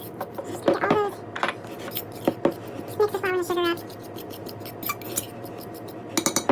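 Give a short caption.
Metal fork stirring dry flour mixture in a glass mixing bowl: scraping and clinking against the bowl.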